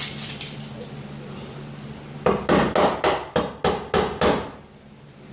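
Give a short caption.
Metal-on-metal knocks on a 1984 Chevy pickup's sheet-metal cab corner as the spot-welded panel is worked loose with a flat-head screwdriver.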